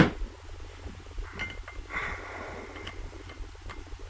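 Light metallic clicks and clinks as a steel washer is picked at in a bolt recess of a Honda VFR800 cylinder head: one sharper click just after the start, then a few faint ticks and a short scrape.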